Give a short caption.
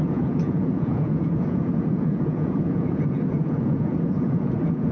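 Steady cabin noise of an Airbus A320 airliner in cruise: an even low rush of airflow and engine drone heard inside the cabin, holding constant in level and pitch.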